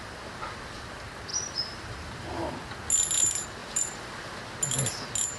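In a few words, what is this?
bird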